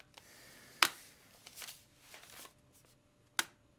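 Paper envelopes being handled and sorted on a desk: soft rustling strokes, with two sharp paper slaps, one about a second in and one near the end.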